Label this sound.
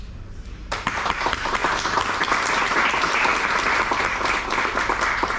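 applause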